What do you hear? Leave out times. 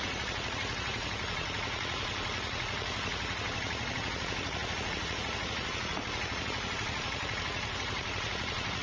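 Homemade band sawmill running, its vertical blade sawing steadily through a large wadang log.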